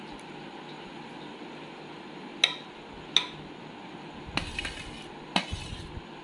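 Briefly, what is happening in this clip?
Stainless-steel spoon and plate clinking and scraping against a steel pot as parboiled rice is spooned off the plate.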